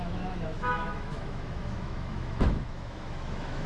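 Street ambience with steady traffic noise. A short pitched sound comes about a second in, and a single sharp thump a little past halfway is the loudest moment.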